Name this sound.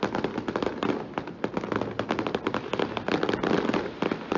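fireworks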